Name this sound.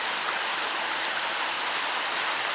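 stream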